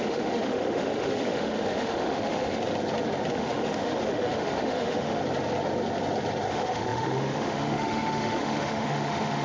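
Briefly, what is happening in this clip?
Subaru car-engine conversion of a Zenair 701 light aircraft running at low power, heard from inside the cockpit as the plane rolls and taxis on a grass strip.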